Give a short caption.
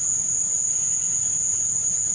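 A dense chorus of insects shrilling steadily, a continuous high-pitched drone over a faint low rumble.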